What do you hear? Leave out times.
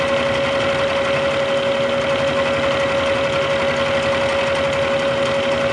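Milling machine with a 5/8 inch four-flute high-speed steel end mill plunge-cutting a steel block.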